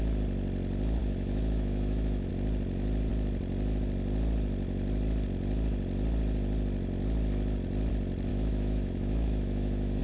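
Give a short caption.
BMW S1000RR's inline-four engine idling steadily through an Akrapovič GP Shorty full-titanium exhaust: an even, low exhaust note with no throttle blips.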